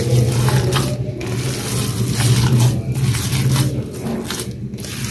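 Hands kneading and squeezing raw minced chicken and mutton kebab mixture in a plastic bowl, a run of short mixing strokes about one or two a second. A steady low hum underneath dies away about four seconds in.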